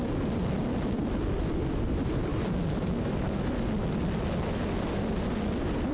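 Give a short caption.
Motorcycle engine running at road speed, its pitch rising and falling slowly with the throttle, under loud wind noise on the microphone.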